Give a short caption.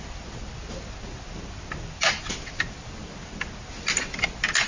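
A handful of small, sharp clicks and taps from a die-cast model car being handled in the fingers, scattered over otherwise near silence.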